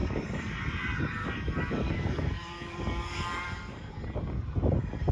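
Two-stroke racing kart engine running at high revs as the kart laps the track. Its high, buzzing note swells loudest from about one to three seconds in, then fades as the kart moves away.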